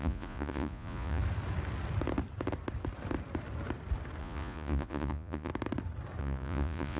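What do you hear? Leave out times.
Zambelli aerial fireworks display.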